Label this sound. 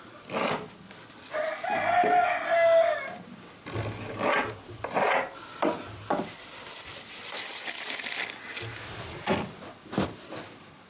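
rooster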